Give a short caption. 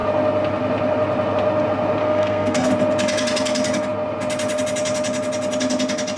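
Metal lathe running with a steady hum while a bronze bar is faced in its three-jaw chuck.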